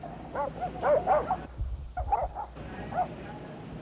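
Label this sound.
dog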